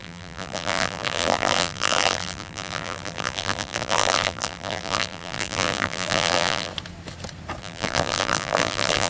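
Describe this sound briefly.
Aluminium foil being crinkled and pulled open by hand, in irregular bursts of crackling rustle, as it is unwrapped from a baked chicken.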